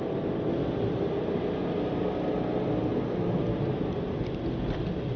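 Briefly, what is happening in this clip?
Car driving, heard from inside the cabin: a steady rumble of engine and tyres, with the engine note drifting gently up and down.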